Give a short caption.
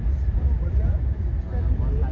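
Car driving at highway speed: a steady, loud rumble of road and wind noise, with faint voices underneath.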